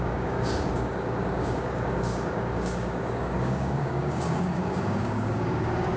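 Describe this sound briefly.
Detroit Diesel 6V92TA two-stroke V6 of an MCI Classic bus heard from inside the passenger cabin. The engine idles low.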